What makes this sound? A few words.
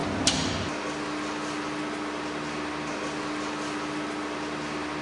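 door handle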